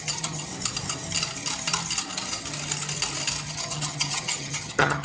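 Wire whisk beating a creme de leite, sugar and cinnamon mixture in a ceramic bowl, the wires clicking rapidly against the bowl. A louder knock about four and a half seconds in.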